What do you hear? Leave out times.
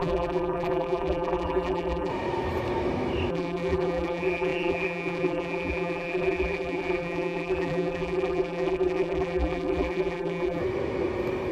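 Intercity passenger train running on the rails, heard from inside the last carriage: a steady rumble of wheels on track with a low hum.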